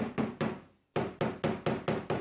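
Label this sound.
dent repair tool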